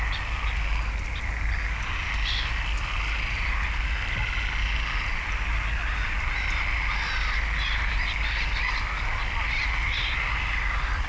23:50 Berlin, Buch, Moorlinse - pond, wetland ambience
Deutschland, 26 June, 23:50